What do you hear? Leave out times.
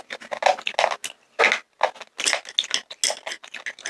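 Slate pencils bitten and crunched right at a small handheld microphone.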